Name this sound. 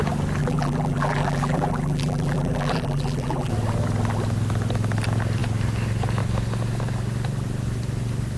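motor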